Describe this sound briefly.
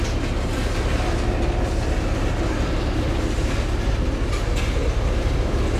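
Freight train tank cars rolling past: a steady rumble of steel wheels on rail, with a few faint clicks from the wheels.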